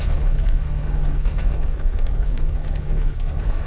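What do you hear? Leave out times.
Jeep driving slowly on a dirt road, heard from inside the cab: a steady low rumble of engine and tyres, with a few sharp rattles and clicks.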